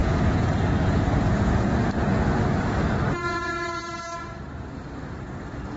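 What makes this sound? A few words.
horn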